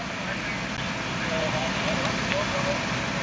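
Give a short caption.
Fire engines' motors running steadily at a fire scene, with faint voices of people talking in the background.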